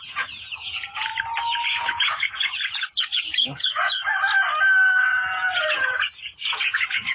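A flock of month-old chicks peeping and cheeping rapidly and continuously as they are grabbed by hand. About four seconds in, one drawn-out call lasts around two seconds.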